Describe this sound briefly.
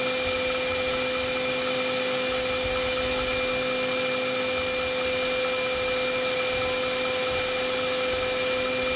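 A DIY CNC milling machine's spindle drives a small end mill through 21MnCr5 steel: a steady high whine with cutting noise over an even hiss.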